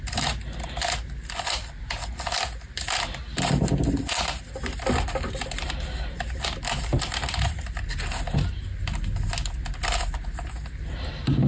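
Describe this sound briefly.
Plastic clicking and clacking of a Fisher cube's layers being turned by hand.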